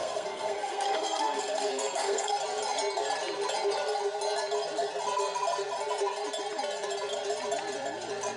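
Many bells worn by a flock of sheep on the move, ringing and jangling together in a steady, dense clatter, with some sheep bleating among them.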